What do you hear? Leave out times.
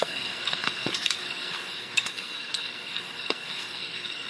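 Crickets chirping steadily in a high, fast-pulsing trill, with scattered light clicks and taps throughout.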